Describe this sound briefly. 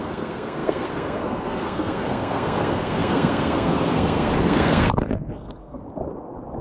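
Kayak paddled through choppy ocean water: waves washing against the hull and the paddle blades splashing at a steady stroke rhythm, with wind buffeting the microphone.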